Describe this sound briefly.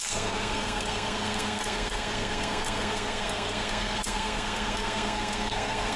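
Scattered light clicks and taps of small metal parts and tweezers as an iPhone 6 Plus logic board is pressed back into its housing.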